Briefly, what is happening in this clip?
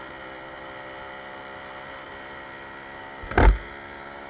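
Jawa 20 Pionýr moped's small two-stroke single-cylinder engine running steadily under way.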